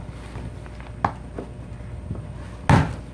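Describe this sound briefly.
Plastic pry tool clicking against the edge of an LG G5 smartphone as it is worked around the seam: a few light clicks.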